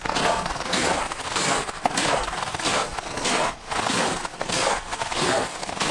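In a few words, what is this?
footsteps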